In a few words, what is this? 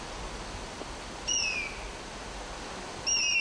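bird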